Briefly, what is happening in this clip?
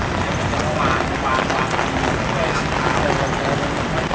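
Indistinct voices of several people talking at a distance over a steady wash of outdoor noise, with no clear words.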